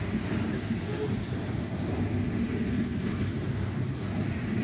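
Loaded coal cars of a freight train rolling past at close range: a steady low rumble of steel wheels on rail.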